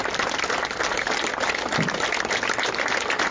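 Audience applauding: many hands clapping steadily, with one short low thump about halfway through.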